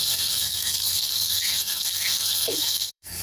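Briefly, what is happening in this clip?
Food sizzling in a cooking pot.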